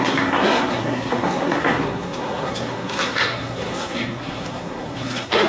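Trash bin being handled: scattered light knocks and clatter, with one sharp knock near the end.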